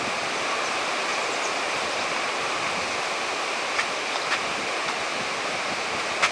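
Steady wind noise on the microphone, with a few light short taps in the second half.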